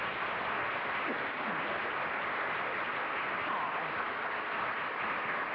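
Studio audience applauding steadily, a dense even clatter of clapping.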